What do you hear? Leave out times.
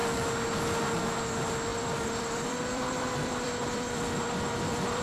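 Electric motor and propeller whine of an FPV aircraft, heard through its onboard camera over rushing air.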